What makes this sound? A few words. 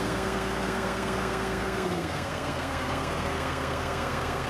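wheel loader engine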